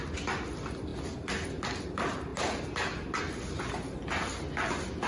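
A spoon stirring mashed baked potato with butter and sour cream in a plastic mixing bowl, knocking and scraping against the bowl in irregular strokes about two a second.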